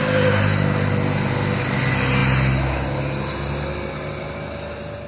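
A motorcycle passing on the road, its engine growing louder to a peak about two and a half seconds in and then fading away.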